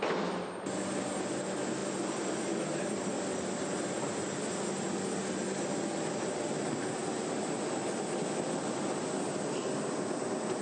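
Steady rushing noise with a thin high whine from a parked jet airliner's running turbine machinery, heard at the open boarding door. It sets in abruptly about a second in, after a brief knock.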